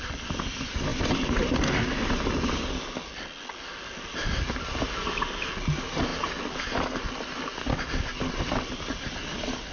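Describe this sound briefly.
Mountain bike rolling fast down a dirt singletrack: tyres running over loose soil and leaf litter, with frequent knocks and rattles from the bike over bumps and roots, and wind rushing over the camera microphone, louder in surges.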